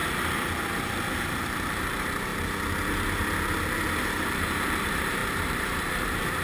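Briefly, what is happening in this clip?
Ice kart engine running at speed, heard from a camera mounted on the kart, with a steady rush of wind and noise.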